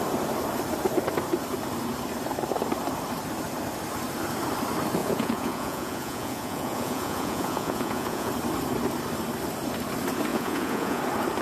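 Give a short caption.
Miniature live-steam locomotive running along its track, a steady noisy rush heard from a microphone on the engine itself.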